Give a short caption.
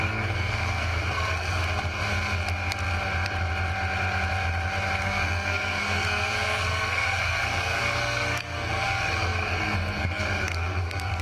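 Mini stock race car's engine heard from inside the car at racing speed.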